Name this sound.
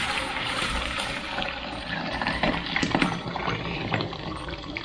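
liquid pouring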